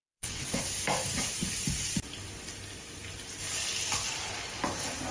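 Chopped onions sizzling in hot ghee in a frying pan, stirred with a wooden spoon that knocks lightly against the pan a few times. The sound starts abruptly about half a second in.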